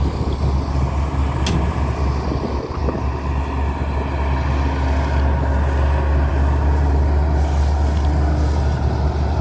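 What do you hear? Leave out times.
Combine harvesters running in a rice field: a steady, loud, low engine drone.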